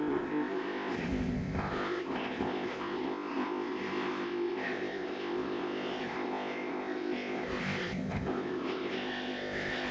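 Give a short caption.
Yamaha YZ250F's 250 cc four-stroke single-cylinder engine, heard from on board, revving up and falling back over and over as the bike is ridden hard around a motocross track.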